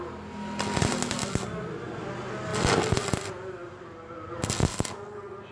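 Stick welding arc on square steel bar, crackling and spattering in loud bursts about every two seconds, with a quieter wavering hum between the bursts.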